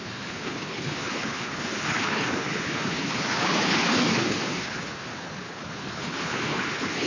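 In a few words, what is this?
sea waves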